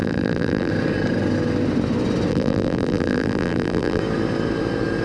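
Yamaha RX-King 135cc two-stroke single with an aftermarket exhaust running steadily under way, heard from the rider's seat, without any marked revving.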